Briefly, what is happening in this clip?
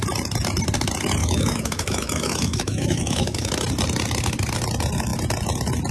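Pat Musi-powered drag-race Mustang running loud and rough as it stages.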